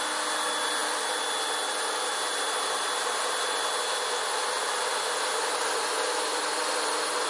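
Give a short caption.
Micro-hydro turbine running: water jets spraying onto the runner of an old Fisher & Paykel Smart Drive washing-machine motor used as a generator.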